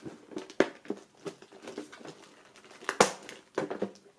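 Handling noises of a black metal box being worked open by hand: scattered small clicks and scrapes, with two sharper knocks, one about a second in and a louder one near three seconds in.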